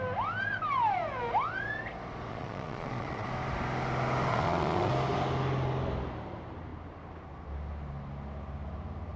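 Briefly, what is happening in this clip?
Steyr fire engine's siren sounding a two-tone hi-lo call in short alternating bursts.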